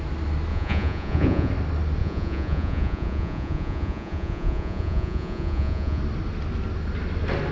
Brussels, Rue des Vieillards, construction site